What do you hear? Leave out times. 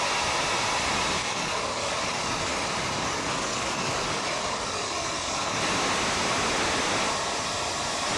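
Gas and crude-oil vapour jetting under pressure from a leaking buried oil pipeline through a crater in the ground.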